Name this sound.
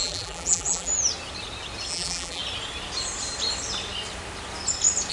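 cow hooves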